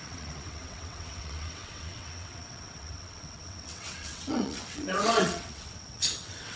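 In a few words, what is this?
rumble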